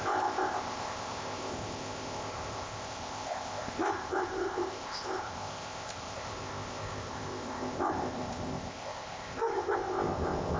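A dog giving short yips and barks in small clusters every few seconds, over a steady low hum.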